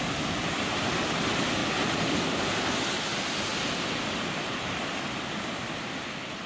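Ocean surf washing over rocks, a steady rush of water that slowly fades out toward the end.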